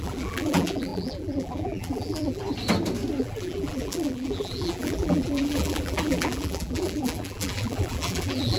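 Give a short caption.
A group of pigeons cooing together in a continuous low murmur, with scattered short clicks throughout.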